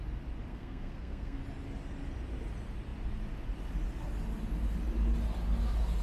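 Traffic on wet city streets in the rain: a vehicle's engine drone and tyre hiss swell louder from about halfway through, over a steady low rumble and the hiss of rain.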